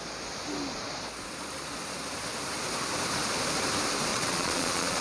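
Steady rush of a hill river flowing over its bed, growing louder about halfway through.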